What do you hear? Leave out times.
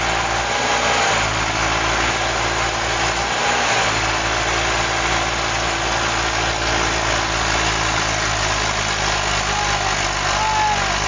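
Diesel tractor engine running under load, its speed stepping up and down several times as the tractor tries to pull a trolley loaded with straw out of mud.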